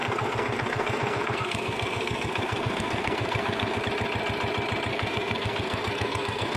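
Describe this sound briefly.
Hand tractor's single-cylinder diesel engine being crank-started.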